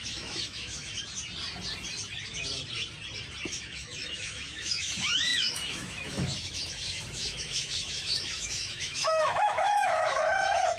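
Continuous high-pitched chirping and chattering of budgerigars, with one rising-and-falling whistle about halfway through. Near the end a rooster crows once, about a second and a half long, louder than the chatter.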